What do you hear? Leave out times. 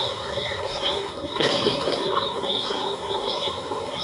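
Birds chirping.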